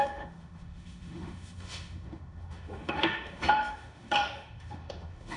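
Steel parts of an excavator hydraulic piston pump clinking and ringing as its pistons and barrel are worked into the pump housing by hand: a handful of sharp metallic clinks, the loudest cluster about three to four and a half seconds in, over a steady low hum.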